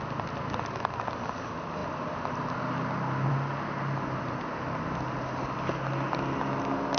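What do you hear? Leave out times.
Steady rush of the flood-swollen Hoosic River.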